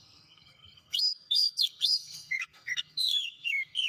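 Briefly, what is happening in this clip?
Oriental magpie-robin singing loud, sharp, clear whistled phrases full of quick up-and-down slurs.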